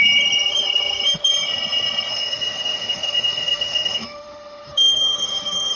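Metal lathe turning an aluminium pulley, the cutting tool squealing on the spinning rim as a steady high-pitched whine over the machine's running noise. The whine drops away briefly about four seconds in, then comes back.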